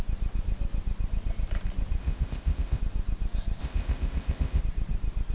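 Steady low hum pulsing rapidly and evenly, about ten times a second, with a faint click about two seconds in.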